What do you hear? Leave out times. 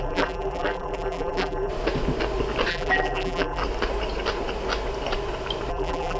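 Close-up chewing with scattered crisp crunches and wet mouth clicks.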